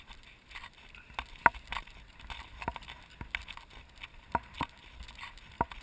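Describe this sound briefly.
Mountain bike rattling and clattering over rough, bumpy dirt.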